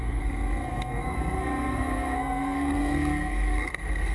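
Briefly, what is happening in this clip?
C5 Corvette Z06's LS6 V8 heard from inside the cabin on track, its pitch climbing again and again under hard acceleration and dropping off for shifts and braking. A steady whine from the car's added transmission and differential coolers runs underneath.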